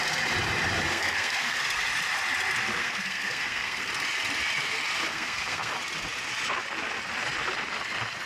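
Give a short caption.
Engines of a JCB backhoe and a laterite stone-cutting machine running steadily, a low rumble under a high whirring band.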